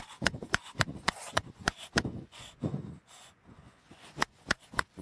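Wooden stake being hammered into the ground: a quick run of sharp knocks, about three or four a second, with a few duller thuds between them.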